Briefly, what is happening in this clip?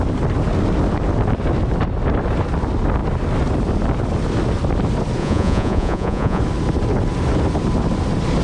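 Heavy wind buffeting the microphone over a Mercury tiller outboard running at speed on a jon boat, with water rushing past the hull.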